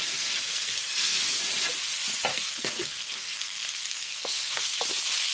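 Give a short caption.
Curry frying and sizzling in a pan.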